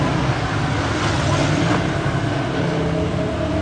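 Street traffic: a small motor vehicle's engine running steadily, with one sharp click near the end.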